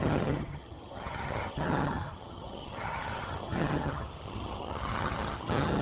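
Self-service jet-wash lance spraying a motorcycle: a loud hiss of water that swells and fades about every two seconds as the jet sweeps over different parts of the bike.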